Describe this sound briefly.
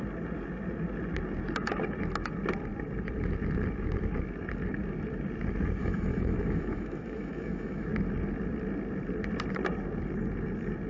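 Steady rush of wind and road noise from a bicycle ride.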